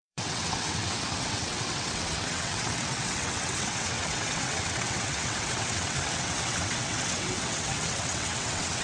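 Steady rushing hiss of splash-pad fountain jets spraying water onto the shallow pool, starting abruptly under half a second in.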